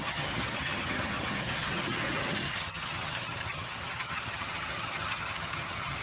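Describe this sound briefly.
Model train running on the track.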